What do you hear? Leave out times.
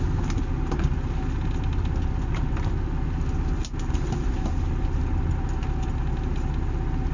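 Fishing boat's engine running steadily, with scattered sharp clicks and taps over it.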